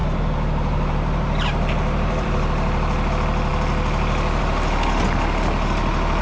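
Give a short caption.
Wood-Mizer band sawmill running under power, its engine holding a steady pitch while the band blade saws through a black cherry log.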